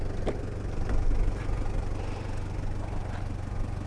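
1996 Toyota Hiace's 3.0-litre turbo-diesel engine idling steadily. A sharp click about half a second in as the driver's door is opened.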